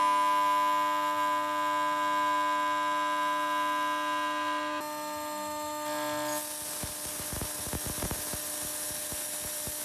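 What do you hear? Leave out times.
CNC router spindle whining at a steady pitch while cutting and engraving brass. The pitch and the machining noise change abruptly several times.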